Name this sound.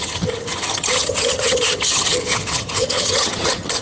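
cereal bowl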